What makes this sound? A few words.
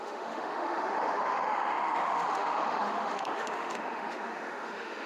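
car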